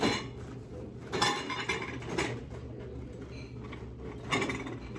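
Dishes and cutlery clinking on a table in four separate short clatters, over a steady low background hum.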